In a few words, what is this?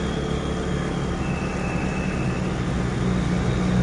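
truck engine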